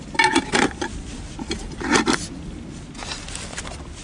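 A screw lid being put onto a glass jar and turned shut: a quick cluster of sharp clicks against the rim about half a second in, then softer scrapes as the lid is turned.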